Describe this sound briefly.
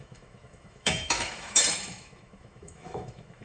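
Metal spoon scraping and clinking in a frying pan of potatoes in sauce.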